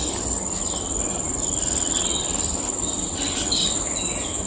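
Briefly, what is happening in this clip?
Insects droning continuously in thick vegetation, one steady high-pitched tone that holds without a break, over a low outdoor background rumble.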